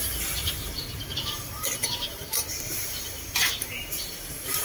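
Charcoal fire under a wire grill of skewered meat, crackling with a few sharp, irregular pops, the loudest about two and a half seconds in.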